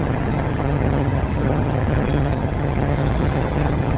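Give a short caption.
A steady, loud, deep background noise with no change in level, and a few sharp clicks and taps from the LCD panel and its plastic frame being handled as the panel is fitted into its assembly.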